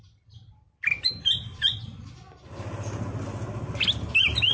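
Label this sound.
bulbul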